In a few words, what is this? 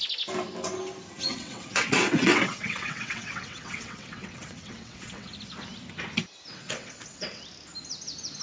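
pouring water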